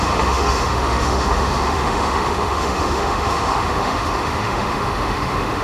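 Passenger train rolling away along the track, a steady rumble and rail noise slowly fading as it recedes.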